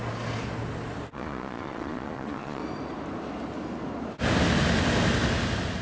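Steady outdoor hiss of distant road traffic and wind. About four and a half seconds in it cuts abruptly to louder city street traffic, with queued cars and vans running.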